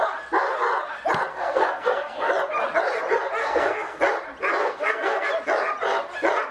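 Male cane corso barking over and over, about two barks a second, while it is worked up in protection (bite) training.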